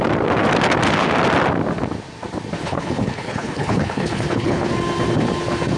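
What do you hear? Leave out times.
Express train running at high speed, heard from an open coach doorway: wheels clattering over the rails under a rush of wind on the microphone.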